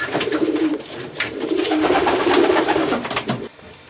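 Racing homing pigeon cooing low in two stretches that stop about three and a half seconds in, with a few faint clicks.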